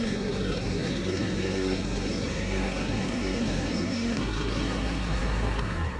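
2005 Mercury 8 hp four-stroke outboard running steadily just after a cold start with the choke pulled out, warming up. Its note changes abruptly about four seconds in, and its level drops a little near the end.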